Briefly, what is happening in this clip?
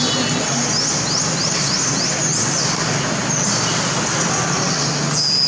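Outdoor forest ambience: a steady high-pitched insect drone with many short, high, downward-sliding chirps.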